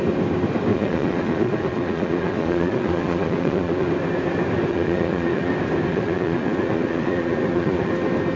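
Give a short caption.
Tokyu 8500 series electric train running at a steady speed, its traction motors and gears giving a steady two-note whine over rail and wheel rumble with clickety-clack from the track joints, heard from the leading motor car.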